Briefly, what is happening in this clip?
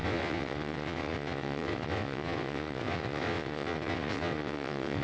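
Steady whirring hiss of an electric room-cooling appliance running.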